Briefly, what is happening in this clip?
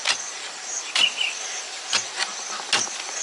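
Insects chirping steadily in a high, pulsing chorus.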